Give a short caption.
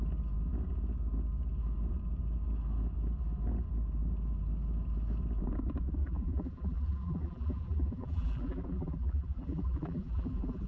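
Demolition derby car engines running, a loud, steady low rumble close to the microphone.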